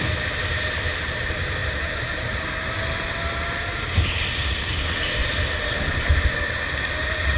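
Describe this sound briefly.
Electric go-kart motor whining under the driver.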